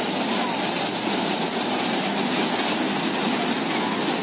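Steady fairground din: a dense, even rumble of noise with no pauses, from the running amusement rides and the crowd around them.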